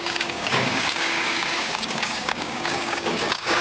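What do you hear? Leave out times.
Paper playing cards being flicked and snapped down rapidly by hand, a quick run of sharp clicks and slaps, over a steady factory hum that breaks off now and then.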